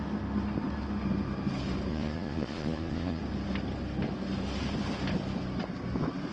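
A boat's engine runs with a steady hum while the boat is under way, with wind buffeting the microphone. There are a few faint rustles and ticks from sailcloth being handled.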